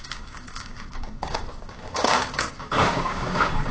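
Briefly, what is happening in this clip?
Hockey card blaster boxes and foil card packs being torn open by hand: bursts of cardboard and wrapper tearing and crinkling, with small clicks and rustles as cards are handled between them.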